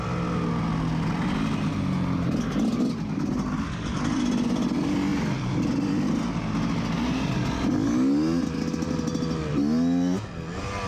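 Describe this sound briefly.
Yamaha YZ125 two-stroke single-cylinder dirt bike engine under way, revving up and falling back again and again, with brief drops in loudness as the throttle is let off.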